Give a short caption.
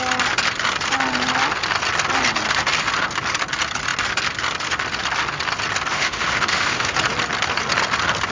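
A film reel rolling over rough, stony dirt ground, a continuous dense rattle and scrape.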